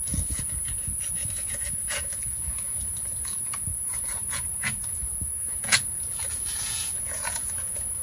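A fillet knife cutting a large catfish on a wooden board: scattered short taps and scrapes of the blade against flesh and wood, over a steady low rumble.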